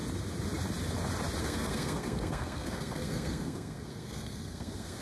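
Freight cars of a Norfolk Southern train rolling past at speed close by: a loud, steady rumble of steel wheels on rail with a rapid rattling clatter, easing a little near the end.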